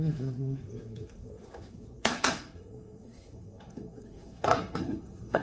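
Thin wooden boards knocking against a wooden frame as they are set into place: a sharp wooden knock about two seconds in, the loudest, then two more near the end. A brief low pitched sound comes right at the start.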